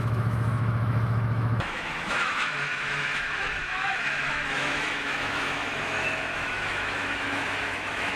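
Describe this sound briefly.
Steady low drone of a van driving at an even speed, engine and road noise heard from inside the cabin.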